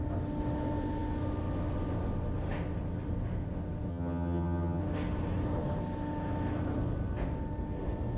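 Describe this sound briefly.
Steady drone of a fishing vessel's engines and machinery with a constant hum, broken by scattered light clicks and knocks.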